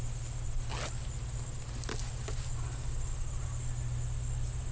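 Electric poultry netting being rolled up by hand, with three sharp clicks as its plastic posts knock together, over a steady low rumble.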